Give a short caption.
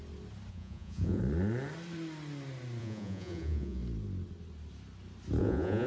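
Toyota Vios four-cylinder engine free-revving through a custom valved (valvetronic) exhaust.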